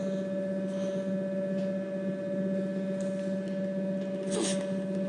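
Steady low electrical hum with a fainter higher whine held under it, and a brief soft noise about four seconds in.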